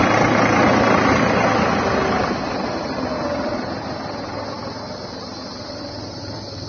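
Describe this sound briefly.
Diesel engines of a JCB 3DX backhoe loader and a farm tractor running.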